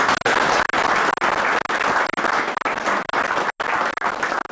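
A small group of people applauding, the clapping breaking out at once and keeping on steadily. The sound cuts out completely for an instant about three-quarters of the way through.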